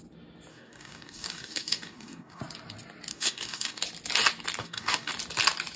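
Foil wrapper of a Pokémon TCG Scarlet and Violet booster pack being torn open and crinkled by hand. It is a dense crackle that starts about a second in and grows louder, with the loudest crinkle near the end.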